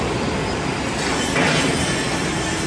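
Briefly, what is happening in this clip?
Radial arm drilling machine running as it drills holes in a steel column base plate, a steady mechanical din.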